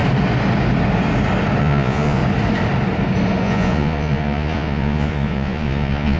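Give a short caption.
R142 subway train pulling away down the tunnel, its running rumble fading steadily as it recedes.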